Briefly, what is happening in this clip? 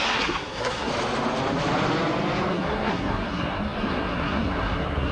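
Jet aircraft passing close in a display flypast.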